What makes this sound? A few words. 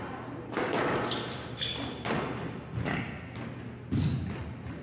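squash ball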